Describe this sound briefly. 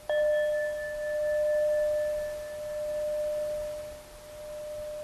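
Tibetan singing bowl struck with a mallet and left to ring, marking the close of a meditation.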